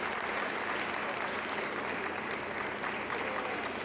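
Audience applauding steadily, with a few sharper individual claps standing out near the start.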